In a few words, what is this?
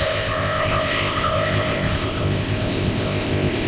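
jet airliner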